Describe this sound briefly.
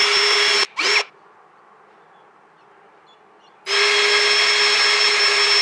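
Cordless drill boring into a wooden board at steady full speed.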